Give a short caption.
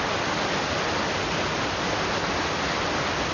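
Steady rain falling on forest leaves, an even, unbroken hiss.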